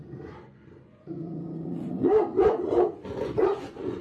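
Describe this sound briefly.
Yellow Labrador retriever growling low and steadily.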